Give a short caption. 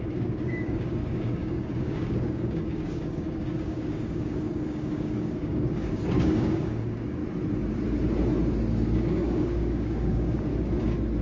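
Mercedes-Benz OH1621L city bus's rear-mounted four-cylinder OM-924 LA turbodiesel, heard from inside the bus through a free-flowing exhaust ("escape libre"). The engine note rises and falls as the bus drives.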